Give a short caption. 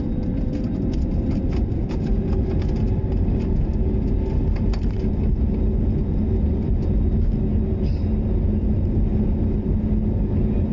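Jet airliner's engines heard from inside the cabin: a steady low rumble.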